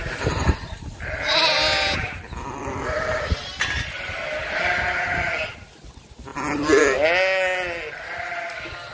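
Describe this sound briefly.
A flock of sheep, ewes and young lambs, bleating over and over, with many calls overlapping one another throughout.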